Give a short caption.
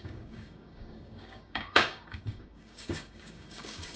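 Flat-pack bookshelf panels and parts being handled: scattered knocks and clatter.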